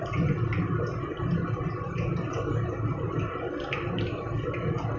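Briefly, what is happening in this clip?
Battered chicken deep-frying in hot oil in a wok: steady sizzling with many scattered sharp crackles, and light taps and scrapes of a metal skimmer and spatula against the pan as the golden pieces are lifted out, over a low steady rumble.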